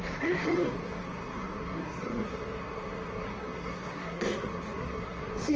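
A lull in the talk: a low steady hum with faint murmuring near the start, and one short knock about four seconds in.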